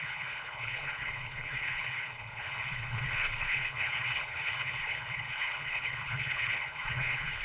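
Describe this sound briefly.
2012 Mercedes-Benz C250 Coupe driving at town speed.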